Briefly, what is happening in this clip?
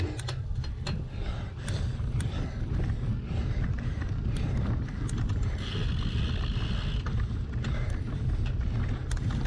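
Action-camera ride audio from a single-speed cyclocross bike raced over rough ground: heavy wind buffeting on the microphone with tyre rumble, and frequent sharp clicks and rattles from the bike.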